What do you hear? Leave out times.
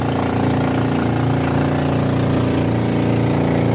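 Motorized outrigger boat's engine running steadily under way.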